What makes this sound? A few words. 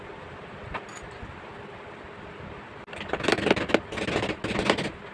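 sand scraping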